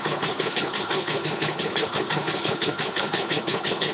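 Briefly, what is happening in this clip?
CNY E900 computerized embroidery machine stitching a design, its needle running in a rapid, steady rhythm as the hoop carriage moves.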